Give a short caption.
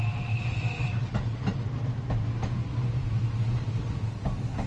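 Seibu 001 series Laview limited express electric train pulling out of the station and running past, a steady rumble with wheels clacking over rail joints.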